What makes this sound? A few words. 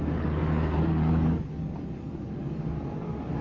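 car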